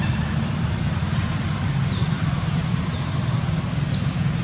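Outdoor ambience: a steady low rumble with a few short, high bird chirps about two, three and four seconds in.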